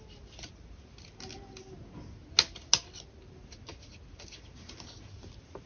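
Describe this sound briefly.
Small scissors snipping through paper: faint, short snips at an irregular pace, in little clusters with pauses between.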